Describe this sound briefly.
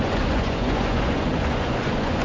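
Heavy, wind-driven rain beating on window glass, heard from indoors as a steady dense patter.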